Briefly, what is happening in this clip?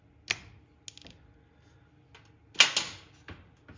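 Knocks and clatter from the red plastic body of a chainsaw being handled and shifted about by hand.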